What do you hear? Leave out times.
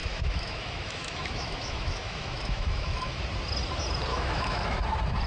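Insects chirping faintly in a mountain meadow, over a low rumble of wind on the microphone.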